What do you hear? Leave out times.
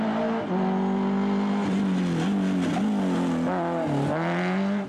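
Engines of small hatchback rally cars, among them a Citroën Saxo and a Renault Clio, revving hard as they pass one after another, the pitch climbing and dropping with each gear change and lift-off. Past the two-thirds mark it falls to a quieter, more distant car.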